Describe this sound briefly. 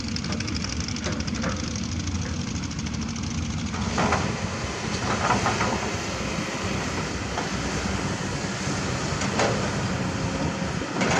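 Hydraulic excavator diesel engines running under working load, with a few knocks from the bucket and stones.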